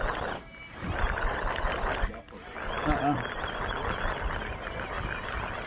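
Wind rushing over the microphone, dropping out briefly twice, with a short voice sound about three seconds in.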